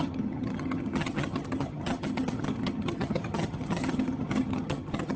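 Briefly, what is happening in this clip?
Aerial fireworks display: rapid, overlapping bangs of shells bursting, one after another without a break, over a continuous low rumble.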